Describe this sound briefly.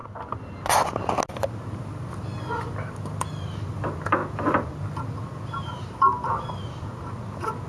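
Irregular light clicks and metal taps as an upstream oxygen sensor is turned by hand in the exhaust manifold's threaded port and its wire and plug connector are handled.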